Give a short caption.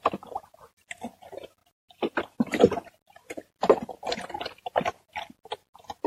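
Close handling noise in a small boat: irregular clicks, crackles and light knocks as hands work the fishing gear.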